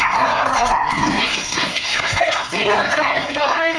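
Excited pet dogs whimpering and yipping in a run of short high whines, mixed with people's voices and laughter.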